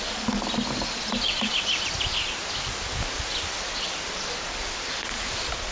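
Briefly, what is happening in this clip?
Outdoor ambience.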